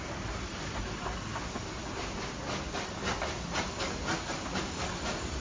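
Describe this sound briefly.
Darjeeling Himalayan Railway steam toy train running, with a steady rumble and clatter of the carriages on the narrow-gauge track.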